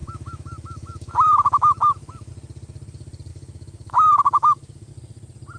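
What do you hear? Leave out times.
Zebra dove cooing.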